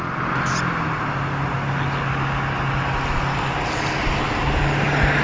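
Street traffic: a motor vehicle's engine hum with road noise, slowly growing louder.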